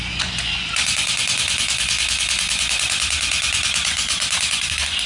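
Battery-powered crawling soldier toy running: a fast, even rattle of machine-gun clicks, about ten a second, starts about half a second in and stops shortly before the end, over the steady low hum of its motor.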